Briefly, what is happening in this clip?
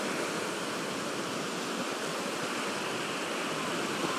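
Ocean surf: small waves breaking and washing up the sand, a steady rushing hiss.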